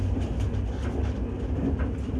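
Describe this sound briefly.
KTX high-speed train running at speed, heard from inside the passenger car: a steady low rumble with scattered light clicks.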